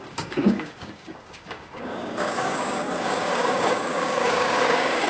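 A few wooden knocks and thumps as a log is rolled and shifted by hand. Then, from about two seconds in, the steady running noise of a wooden-framed bandsaw used as a log sawmill.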